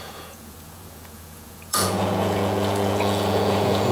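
Espresso machine's pump switching on about two seconds in and running steadily with a hum, water flushing through the group head to clean it.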